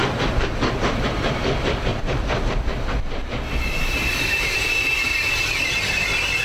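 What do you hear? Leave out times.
Southern Railway 630, a 2-8-0 steam locomotive, working past with a rapid, even beat of exhaust and running gear.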